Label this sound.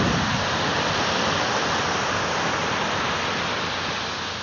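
ocean waves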